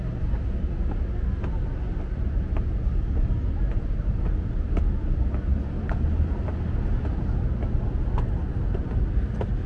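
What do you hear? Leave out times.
City street ambience: a steady rumble of road traffic.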